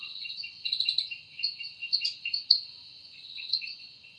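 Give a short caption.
A dense, high-pitched insect chorus with fast pulsing trills, which the uploader takes for cicadas.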